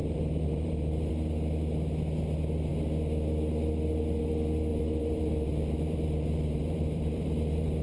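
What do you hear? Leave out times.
Cessna 152's four-cylinder Lycoming engine and propeller droning steadily in flight, heard from inside the cabin.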